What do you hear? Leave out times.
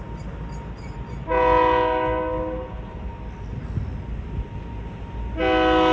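Diesel locomotive air horn sounding three long blasts of a multi-note chord as the train nears a road level crossing, the last blast the longest, over a low continuous rumble.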